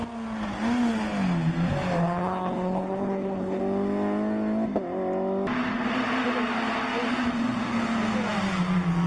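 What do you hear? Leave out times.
Rally cars' engines revving hard in a series of short cuts, each one rising in pitch as the car accelerates and dropping at the gear changes.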